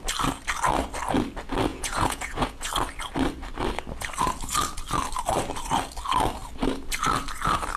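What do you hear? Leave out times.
Crunching and chewing of hard purple ice balls, a rapid run of sharp crunches bite after bite, picked up close by a clip-on microphone.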